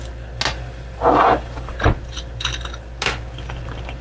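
Metal two-part soft-plastic bait injection mold being handled and opened on a plastic cutting board: scattered clicks and knocks of metal, with a short scrape about one and a half seconds in and the sharpest knock near the end.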